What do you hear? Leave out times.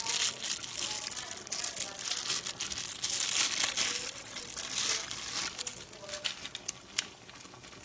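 Plastic bag crinkling and rustling in irregular bursts.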